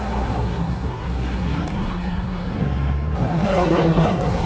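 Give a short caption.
Quadcopter drone's propellers buzzing in flight, the pitch of the motors wavering and gliding up and down as the throttle changes.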